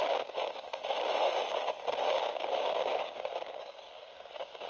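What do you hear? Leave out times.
A paintbrush rubbing over watercolour paper: a soft, uneven scratchy rustle of strokes.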